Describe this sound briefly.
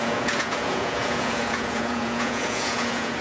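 Coal hopper cars of a freight train rolling past, with continuous wheel and car rattle and clickety-clack over the rails.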